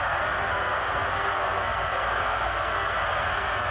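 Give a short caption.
Jet airliner engines running with a steady, unbroken rush and low rumble.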